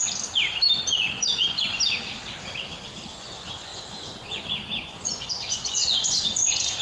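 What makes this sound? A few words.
songbird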